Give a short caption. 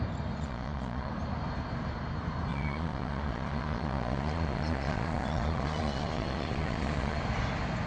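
Diesel locomotives at the head of an approaching freight train running with a steady low drone.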